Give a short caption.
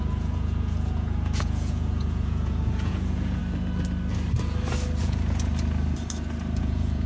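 A steady low mechanical hum.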